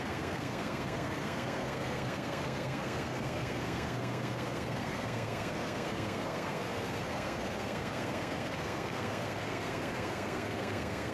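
A river in flood running fast and turbulent, a steady, even rush of water with no let-up.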